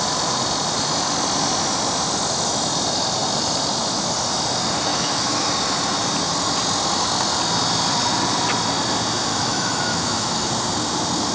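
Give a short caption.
A steady, high-pitched insect chorus fills the air.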